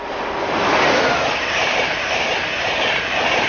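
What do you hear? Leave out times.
Class 91 electric locomotive and its train of Mark 4 coaches passing at high speed.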